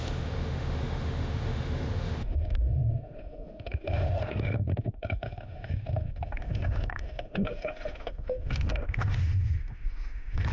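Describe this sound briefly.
Splashing from a swimmer's strokes at the river surface.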